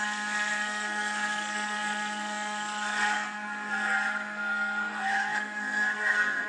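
Spindle of an N-Gravetek Y4S desktop CNC engraving machine running with a steady hum and whine as its cutter engraves a block. The higher hiss of the cut thins out about halfway through.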